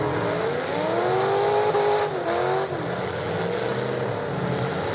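Several demolition derby cars' engines revving hard, their pitch rising and falling again and again as they push against each other, over a dense wash of engine and tyre noise.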